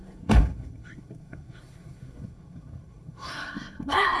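Inside a moving car: steady engine and road rumble, with one sharp thump about half a second in. Near the end a held, pitched tone rises quickly and then stays level.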